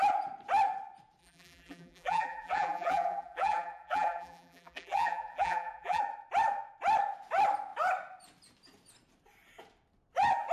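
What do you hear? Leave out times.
Dog barking at goldfish in a pond tub.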